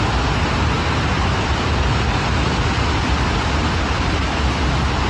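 Steady background noise on an open-air station platform: an even rushing hiss over a low rumble, with no separate events.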